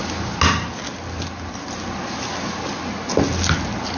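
Hand kneading soft, sticky parotta dough in a bowl: dull thumps as the dough is pressed and slapped down, one about half a second in and two close together near the end.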